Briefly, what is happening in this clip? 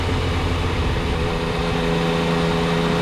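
Motorcycle engine running at cruising speed under a steady rush of wind, its pitch dipping and rising a little with the throttle.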